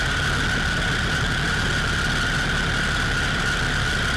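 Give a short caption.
Indian 101 Scout's side-valve V-twin running steadily at road speed, mixed with heavy wind rush on the bike-mounted microphone. A steady high whine sits over the engine throughout.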